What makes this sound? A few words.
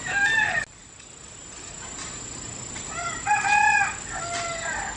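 rooster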